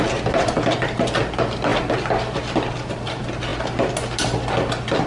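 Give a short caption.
Metal spoons stirring and scraping through a watery glue-and-water slime mixture in a plastic tub, making a steady run of irregular small clicks and scrapes. The mixture is beginning to clump into slime.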